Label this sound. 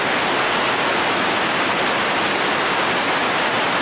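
river rapids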